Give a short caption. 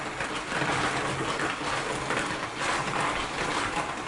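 Lego marble machine running: a continuous clatter of marbles rolling and dropping through plastic Lego tracks and lifts, with the ratchet-like clicking of its gears and mechanisms.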